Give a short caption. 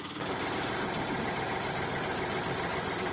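Tractor engine running steadily.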